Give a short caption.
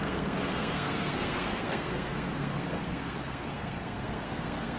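Steady city street traffic noise.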